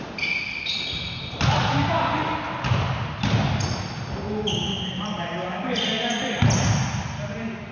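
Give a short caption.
A basketball being dribbled on a gym floor, each bounce a sharp thud echoing in the hall, at an uneven pace, with short high sneaker squeaks from players moving on the court.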